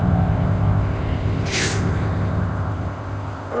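A diesel semi-truck passing close by, its engine giving a loud, steady low hum that fades about three seconds in. A short hiss of air comes from the truck about halfway through.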